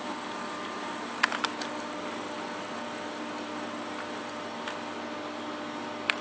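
Steady hum and hiss of running reef-aquarium equipment such as pumps and filtration, with a quick cluster of sharp clicks about one and a half seconds in and one more click near the end.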